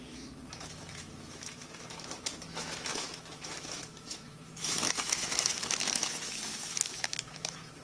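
Plastic bags crinkling and rustling: the black trash-bag liner and the clear bags packed inside it being handled, loudest from about five seconds in for two to three seconds. A steady low hum runs underneath.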